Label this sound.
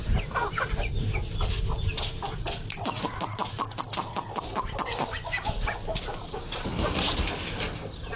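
chicken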